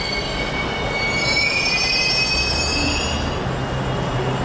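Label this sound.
metro train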